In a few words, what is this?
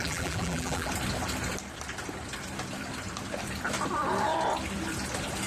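water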